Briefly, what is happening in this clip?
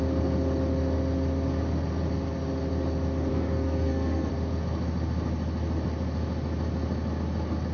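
Cummins ISC inline-six diesel engine of a 1999 Nova Bus RTS city bus running with a steady low drone, heard from inside the bus.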